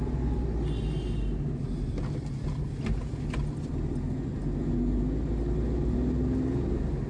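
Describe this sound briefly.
Steady road and engine rumble of a vehicle driving on the road.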